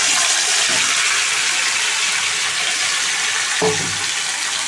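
Marinated meat and potatoes hissing loudly as they hit hot oil in an iron kadai, the sizzle easing off gradually as the oil cools under the wet masala. A single short clink of metal about four seconds in.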